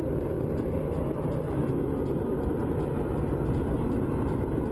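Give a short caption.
Jet noise from a Belgian Air Force F-16 flying its display.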